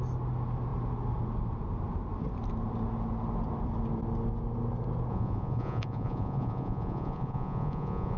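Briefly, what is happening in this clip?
Turbocharged flat-four engine and Nameless Performance cat-back exhaust of a 2015 Subaru WRX heard from inside the cabin at a steady cruise, over road and tyre noise.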